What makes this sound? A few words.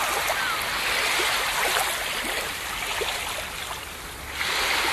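ocean waves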